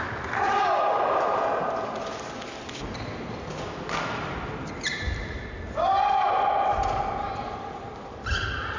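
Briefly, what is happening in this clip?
Badminton singles rallies in a large hall: repeated sharp racket strikes on the shuttlecock, with shoes squeaking on the court floor.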